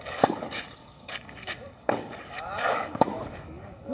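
Tennis balls struck by rackets in a baseline rally on a clay court: sharp pops about half a second in and again just after three seconds, the loudest, with a fainter hit near two seconds.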